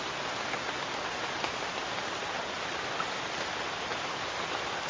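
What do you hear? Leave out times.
Light rain falling steadily: an even soft hiss with many scattered, sharper ticks of individual drops.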